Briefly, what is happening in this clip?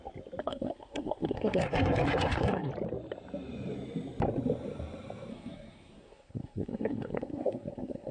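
A diver breathing underwater through a scuba regulator.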